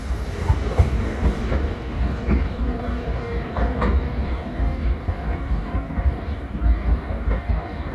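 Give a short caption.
Tobu 200 series limited express train pulling away, a pulsing low rumble with wheels clicking over rail joints.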